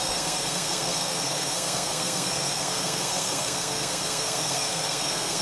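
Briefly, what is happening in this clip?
Steady, loud rushing hiss of a kitchen appliance running while food cooks on low heat.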